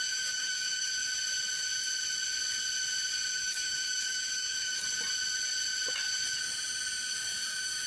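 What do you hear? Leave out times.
Steady high-pitched droning of forest insects, several pitches held together without a break. Under it come faint scattered taps and scraping of a machete working a green bamboo tube.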